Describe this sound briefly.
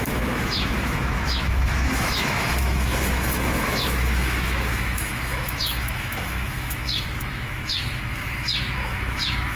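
A small songbird calling over and over, short high chirps that each drop slightly in pitch, with a low rumble underneath.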